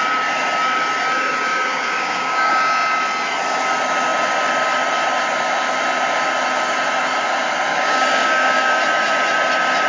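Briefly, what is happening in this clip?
Handheld heat dryer running continuously, drying a paper craft piece: a steady rush of air with a high-pitched motor whine, its tone shifting slightly now and then.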